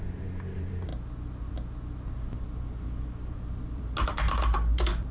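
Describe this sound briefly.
Computer keyboard typing in quick flurries of keystrokes.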